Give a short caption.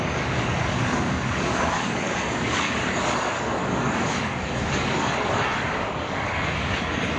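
Large jet aircraft's turbofan engines spooling up to takeoff power.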